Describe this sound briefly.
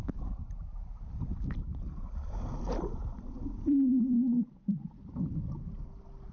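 Swimming in a pool heard through an underwater camera: muffled low rumbling of churned water and bubbles, with scattered clicks.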